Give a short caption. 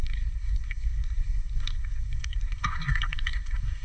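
Rushing water with a heavy low rumble and irregular splashing and bubbling over it.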